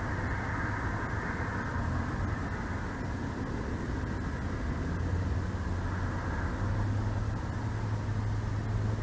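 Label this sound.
ambient noise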